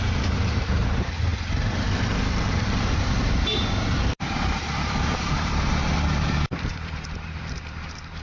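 Auto-rickshaw engine running steadily as it drives, heard from inside the open cabin, with street traffic around. The sound breaks off for an instant twice.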